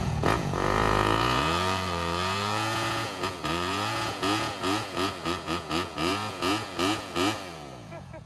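Yamaha YZ dirt bike engine revving hard in a burnout, its rear tyre spinning on wet plywood and smoking. It holds high revs for about two seconds, swings down and up, then gives quick throttle blips about three a second before dropping back near the end.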